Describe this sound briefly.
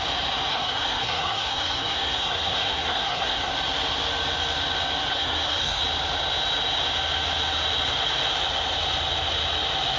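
Freight trains passing: a steady rolling rumble of rail cars and locomotives, with a constant high whine over it.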